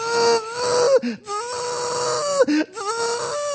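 A man imitating a dentist's drill with his voice: a steady, buzzing whine in three long stretches, with short breaks about a second and a half and two and a half seconds in.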